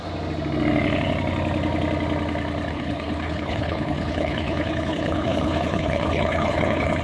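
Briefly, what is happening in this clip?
Brabus-tuned Mercedes-AMG GL63's twin-turbo V8 starting.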